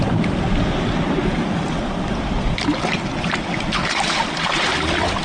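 A giant trahira (trairão) being let go into the river, with a few sharp splashes about three seconds in as it swims off, over a steady wash of moving water.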